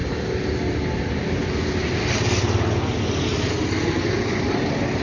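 Steady low outdoor rumble, uneven from moment to moment, with brief swells of hiss about halfway through.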